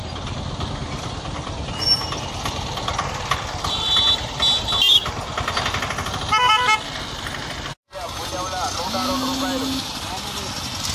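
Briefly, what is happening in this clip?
Steady rumble of motor vehicles with wind on the microphone, broken by vehicle horns.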